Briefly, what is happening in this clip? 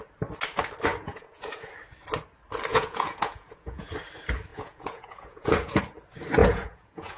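Plastic cling film being handled and pressed down over a bowl, crinkling and rustling in irregular crackly bursts.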